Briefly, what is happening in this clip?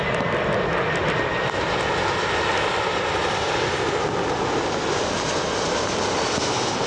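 Airbus A340-300 airliner's four CFM56 turbofan engines running at approach power as it passes low on final approach: a loud, steady jet noise with a faint thin whine that drops in pitch as the plane goes by.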